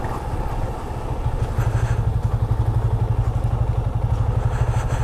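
Yamaha FZ25's single-cylinder engine running steadily at low speed, a loud, even low pulsing.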